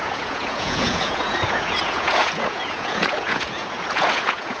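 Water sloshing and splashing as hippos push through a shallow river, with a few louder surges of splashing along the way.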